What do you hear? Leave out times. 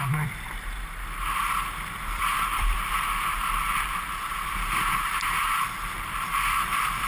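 Morewood Makulu downhill mountain bike rolling fast down a gravel forest road, heard from a helmet-mounted camera: a steady rolling rush of tyres and bike.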